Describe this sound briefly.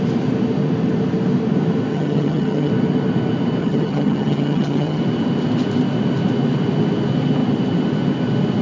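Jet airliner cabin noise during the approach to landing: the engines' steady drone with a thin steady whine above it, heard from inside the cabin.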